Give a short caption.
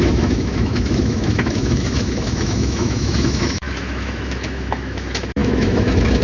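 Steady engine and tyre rumble of a vehicle driving on an unpaved gravel road, heard from inside the cab.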